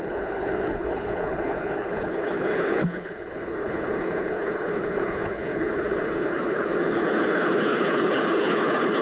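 Model railway train running along the track: a steady rumbling whirr that fades in, is broken by a short knock about three seconds in, and grows louder near the end as it comes closer.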